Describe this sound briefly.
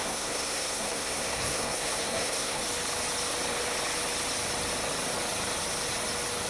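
Eurocopter EC135 P2 helicopter's twin turbine engines and rotor running steadily while it sits on the ground before takeoff: a steady turbine whine over loud, even rushing noise.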